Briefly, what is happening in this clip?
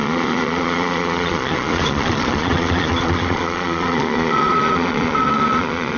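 John Deere compact track loader's diesel engine running under load while it pushes dirt, its note dipping and rising with the work. Its backup alarm beeps in three spells as it reverses.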